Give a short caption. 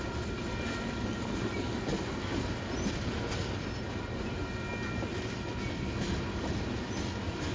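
Loaded coal hopper cars of a long freight train rolling past: a steady rumble and clatter of wheels over rail joints. A thin, high wheel squeal comes and goes on top of it.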